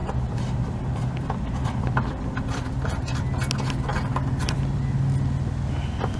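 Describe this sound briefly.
Small metal clicks and taps of bolts being fitted by hand into a generator's steel frame.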